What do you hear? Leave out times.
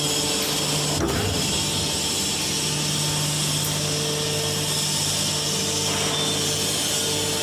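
Automatic can baler's hydraulic pump unit running with a steady hum.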